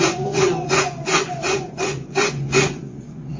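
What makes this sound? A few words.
coconut grater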